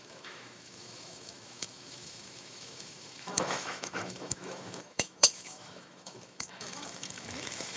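Food sizzling faintly in hot oil in frying pans, with a few sharp clinks of metal utensils against pans and bowls in the middle of the stretch. The sizzle grows louder near the end.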